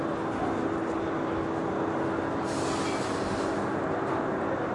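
Steady street background noise with a constant low hum, and a short hiss about three seconds in.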